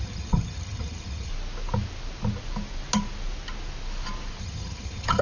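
Irregular light clicks and taps from a small tool prying at an ABS wheel speed sensor seated in a car's wheel hub. Near the end comes a louder cluster of knocks as a gloved hand grips the hub.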